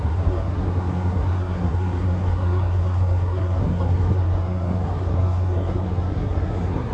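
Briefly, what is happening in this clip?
NJ Transit passenger coaches rolling past at close range as the train pulls away and picks up speed.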